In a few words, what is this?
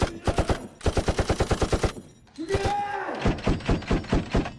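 gunfire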